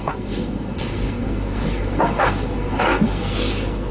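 A few faint, short taps and rubbing sounds of hands handling plates and a bowl at a dining table.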